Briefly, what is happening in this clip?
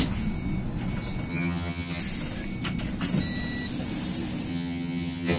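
Iveco city bus driving, heard from inside: a steady low engine and road drone with occasional rattles and knocks.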